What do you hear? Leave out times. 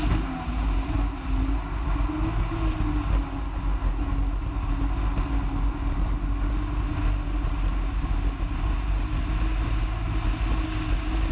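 Small motorized watercraft running at speed across open water: a steady engine drone that rises and falls slightly in pitch over a heavy low rumble of wind and water.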